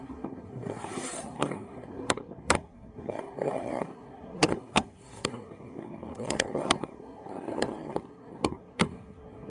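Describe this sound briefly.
New Year fireworks going off all around.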